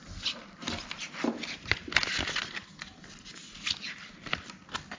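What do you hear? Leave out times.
Paper and plastic packaging rustling and crinkling as it is handled: a run of quick crackles and clicks, busiest in the first two thirds.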